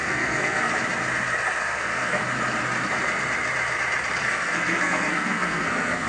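Pen-plotting drawing machine running steadily as its pen traces across the paper: an even whirring hiss with a faint low hum underneath.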